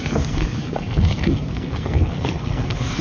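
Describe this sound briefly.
Small waves lapping against a boat hull, with light wind on the microphone and faint scattered small clicks.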